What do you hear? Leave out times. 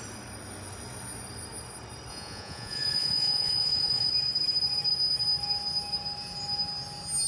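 JR Kyushu 811 series electric train slowing into a station: its motor whine falls steadily in pitch as it brakes.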